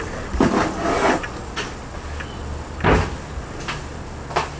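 Handling noise: a few short, light knocks and taps as fingers work a smartwatch and brush the boat's hull, the loudest about three seconds in.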